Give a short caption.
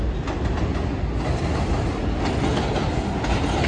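An R142 New York City subway train running through the station, its wheels clattering on the rails.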